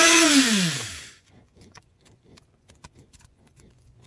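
A small power tool's electric motor whining, its pitch repeatedly rising and falling as it speeds up and slows down. It winds down and stops a little under one and a half seconds in, leaving only a few faint ticks.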